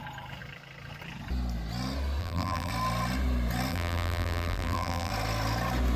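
Kubota A211N compact tractor's diesel engine running while the tractor pulls a cultivator over rough ploughed ground. About one and a half seconds in it becomes much louder, and the engine speed rises and falls repeatedly under the changing load.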